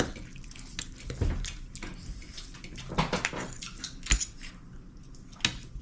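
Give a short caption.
Irregular clinks and knocks of dishes and metal utensils, with some water dripping and running between them, over a steady low hum.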